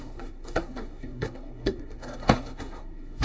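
Hands handling cardboard card boxes and loose plastic wrapping: scattered rustles and light taps, then a sharper knock near the end as a box is set down.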